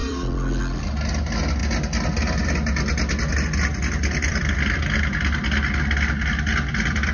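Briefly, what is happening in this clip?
Low, steady rumble of idling vehicle engines.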